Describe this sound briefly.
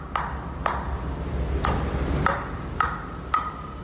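Hammer blows on a steel mold part while the mold is knocked apart for disassembly.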